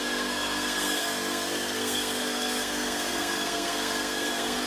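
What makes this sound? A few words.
angle grinder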